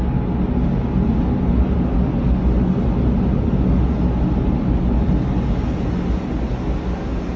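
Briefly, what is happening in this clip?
Steady low rumble of cruise ship machinery, with a faint hum under an even hiss.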